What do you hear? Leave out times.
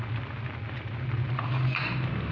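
Thickened kheer (milk and ground rice) bubbling and spluttering in a pan on a gas stove as a spatula stirs it, a steady crackle of small pops over a low steady hum. The pudding has thickened and is nearly done.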